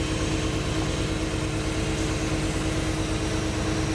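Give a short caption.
Chevy 350 (5.7-litre TBI) V8 idling steadily with a valve cover off, while a rocker arm nut is tightened a quarter turn at a time past the point where its valve clacking stopped during a running valve adjustment.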